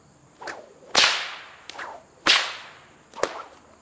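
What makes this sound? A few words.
bullwhip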